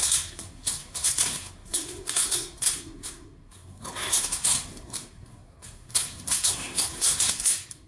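Plastic speed cube, a Valk Power 3x3, being turned by hand: fast runs of clicking layer turns broken by short pauses.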